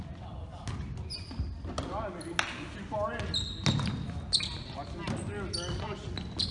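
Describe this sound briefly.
Basketball bouncing on a hardwood gym floor, with short sneaker squeaks and the voices of players and spectators echoing in the hall.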